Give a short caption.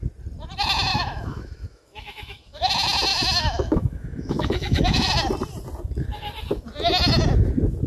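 Goat kids bleating.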